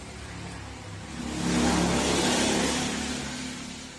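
A road vehicle passing close by, its engine and tyre noise swelling to a peak in the middle and fading away near the end.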